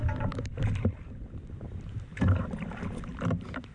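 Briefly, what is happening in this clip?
Wind buffeting the microphone in heavy rain, a low rumble with many sharp raindrop ticks.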